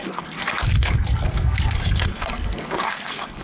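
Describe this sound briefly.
Canoe paddle strokes in the water, with irregular splashing and dripping from the blade.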